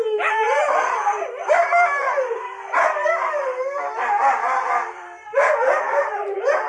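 Several huskies howling together, their overlapping howls gliding up and down in pitch while one holds a long, steadier note. The howling dips briefly about five seconds in, then starts up again.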